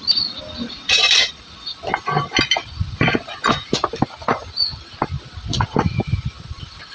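Irregular series of light clinks and taps from hard objects, with a louder rattle about a second in.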